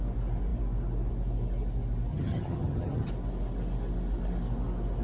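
Passenger train running, heard from inside the carriage: a steady low rumble with a few faint clicks.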